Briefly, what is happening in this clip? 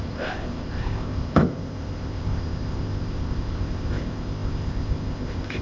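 Cargo straps being worked on a flatbed trailer loaded with pipe.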